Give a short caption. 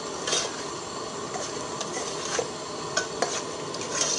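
A ladle stirring curry in an aluminium pot, scraping and clinking against the pot's sides.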